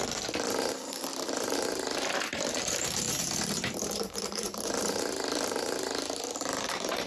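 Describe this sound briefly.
A long chain of small painted wooden dominoes toppling one after another: a rapid, continuous clatter of wood on wood.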